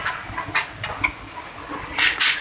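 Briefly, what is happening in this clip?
Handling of spark plugs just removed from the engine: a few small metallic clicks.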